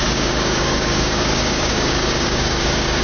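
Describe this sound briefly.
Wood-Mizer LT15 Wide bandsaw sawmill running steadily, its band blade sawing through a hemlock log.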